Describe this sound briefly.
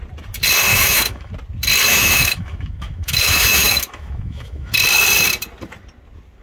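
Sailboat halyard winch ratcheting as it is cranked with a winch handle to hoist the mainsail.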